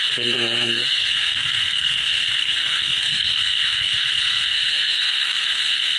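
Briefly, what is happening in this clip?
Frogs calling at night: a dense, steady, high-pitched chorus.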